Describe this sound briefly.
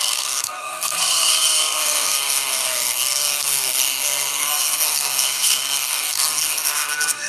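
Handheld rotary tool with an abrasive cutoff wheel grinding into the plastic shell of a Nerf Sharpfire blaster.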